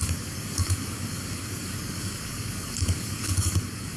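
Computer keyboard keys being typed as a phone number is entered: a few separate keystrokes in the first second, then a quick run of several near the end.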